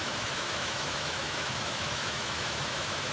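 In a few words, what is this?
waterfall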